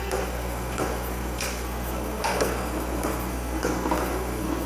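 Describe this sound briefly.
Pen tip tapping and scratching on an interactive board while words are handwritten on it.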